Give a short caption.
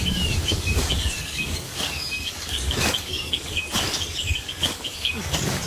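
Forest ambience: a steady chain of short, high chirps from birds or insects over low rumbling, with scattered crackles and rustles.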